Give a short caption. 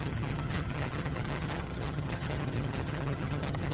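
Rental go-kart running at race speed, heard from onboard under heavy wind noise on the microphone, with several short tyre squeals as the kart corners.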